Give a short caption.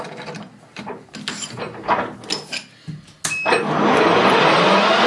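Metal clicks and clinks as a steel blank is set into a lathe's three-jaw chuck and clamped.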